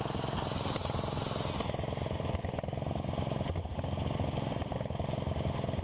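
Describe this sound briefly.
Small lawn tractor engine idling steadily, with an even, rapid low putter.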